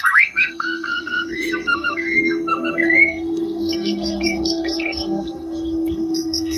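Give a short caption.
White-rumped shama singing.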